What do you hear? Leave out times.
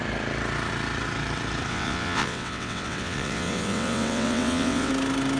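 Toro Turfmaster 30-inch walk-behind mower's Kawasaki FJ180V single-cylinder engine running at full throttle, cutting and side-discharging long grass, loud.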